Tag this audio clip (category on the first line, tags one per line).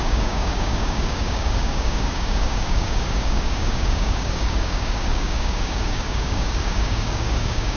Soundscapes > Nature
raspberry-pi
alice-holt-forest
weather-data
sound-installation
data-to-sound
modified-soundscape